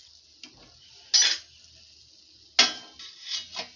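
Steel slotted skimmer clinking and scraping against the kadhai and a steel plate as fried bread slices are lifted out of the ghee and set down: a short scrape about a second in, a sharper clink about two and a half seconds in, then a few light knocks.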